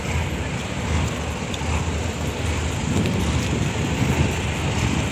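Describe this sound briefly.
Wind rumbling on the microphone, a steady low noise over faint outdoor background sound.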